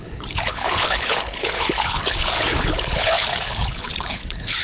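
Water splashing and sloshing as a perforated metal sand scoop is worked in shallow lake water, sand and water draining out through its holes. A short splash comes near the end.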